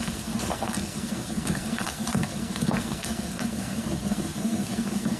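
Wooden stick stirring thick hot process soap batter in a ceramic crock-pot: soft, quiet scraping and patting, with several light clicks of the stick against the crock in the middle.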